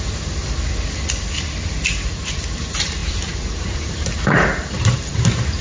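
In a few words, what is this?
water splash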